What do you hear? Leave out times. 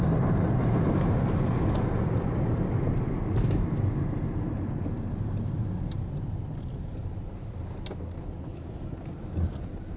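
Car cabin road noise while driving.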